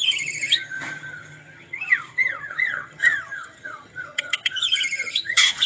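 Asian pied myna (jalak suren) singing: a loud, high-pitched rattling phrase near the start and again near the end, with a run of quick falling whistles in between.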